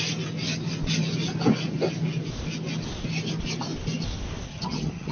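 Whiteboard eraser wiping across a whiteboard in a rapid series of short, faint strokes.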